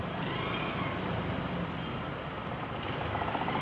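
Motorcycle engine running at low speed in stop-and-go traffic, under the steady hum of the cars and motorbikes around it.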